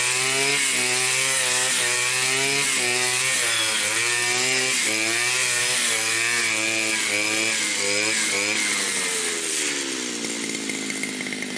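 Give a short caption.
A Blade Alpin 520 petrol brushcutter's two-stroke engine runs hard through tall, dense grass.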